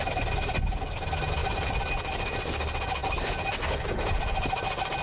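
Hacksaw with a dull blade cutting a cheap aluminium lens adapter in rapid, steady, even strokes: a continuous rasping, sped up.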